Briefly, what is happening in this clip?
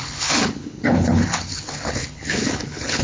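Domestic cat purring steadily while kittens nurse.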